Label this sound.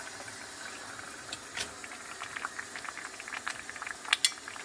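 boiling pot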